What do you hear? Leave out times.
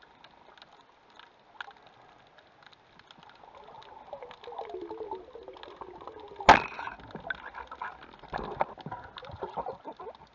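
Underwater ambience picked up by a submerged camera: scattered small clicks and crackles throughout.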